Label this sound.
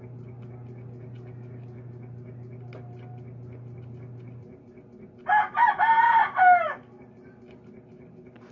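rooster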